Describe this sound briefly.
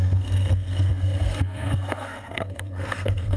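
Steady, loud low rumble picked up by a GoPro Hero 2 mounted on a bicycle's seat post while riding over wet pavement: road vibration and wind on the camera.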